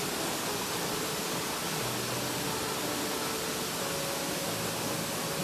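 Steinsdalsfossen waterfall's falling water: a steady, even rush heard up close from behind the curtain of water.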